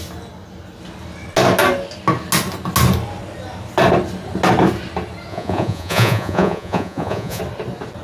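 A hinged metal stovetop waffle pan knocking and clattering against the gas burner's grate as it is moved on the stove and opened: about ten sharp, irregular knocks, the loudest about one and a half seconds in.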